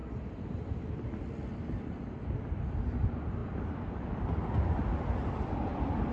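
Steady city street noise of traffic passing, growing a little louder in the second half.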